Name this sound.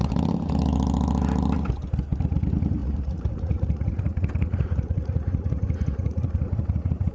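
motorcycle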